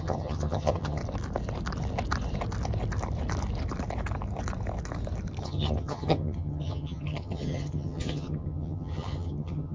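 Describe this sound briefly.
A bulldog biting and chewing on a whole raw black chicken: irregular crunches and clicks of teeth on bone and flesh.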